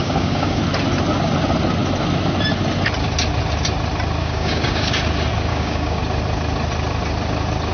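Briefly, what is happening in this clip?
Diesel engine running: a Komatsu D31P crawler bulldozer's engine as it drives.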